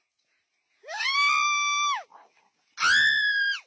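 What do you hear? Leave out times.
Shrill, drawn-out screaming cries: three long ones.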